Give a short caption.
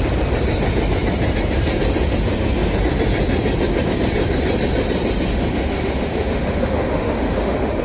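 Freight train of trash container cars rolling past, a steady noise of steel wheels on rail.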